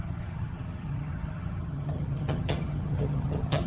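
Pickup truck towing a loaded firewood trailer on the road: a steady low engine and road rumble, with two sharp rattles, one shortly before three seconds in and one near the end.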